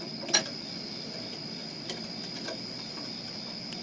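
Bare copper ground wires being handled and lined up at a junction box: one sharp metallic click about half a second in, then a few fainter clicks, over a faint steady high-pitched whine.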